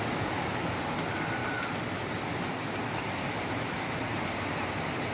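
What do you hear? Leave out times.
Heavy rain pouring steadily onto a concrete yard: a dense, even hiss of rain on the ground.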